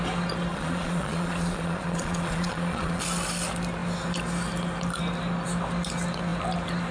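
Biting into and chewing a fried banana turon (banana spring roll), with a few crisp crackles of the fried wrapper about three seconds in. A steady low hum runs underneath.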